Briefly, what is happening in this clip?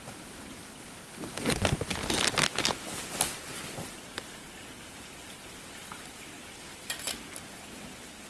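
Small creek running steadily, with scattered knocks and splashes as a container is dipped and filled in the fast-moving water.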